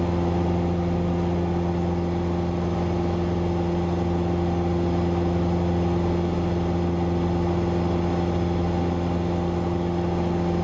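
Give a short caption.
Cessna 172's piston engine and propeller running steadily, a constant loud drone with no change in pitch.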